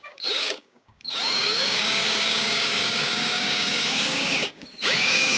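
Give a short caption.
Cordless drill-driver running a bit into OSB board.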